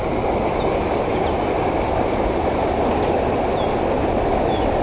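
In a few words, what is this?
flowing water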